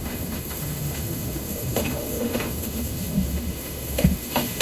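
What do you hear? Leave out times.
Aluminium pans, lids and utensils clinking and knocking at a gas stove, over light sizzling of chopped tomatoes cooking in a small pan.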